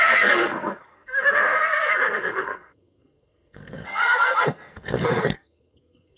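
Horse whinnying three times, each call shrill with a shaky, wavering pitch, followed by a short noisy burst.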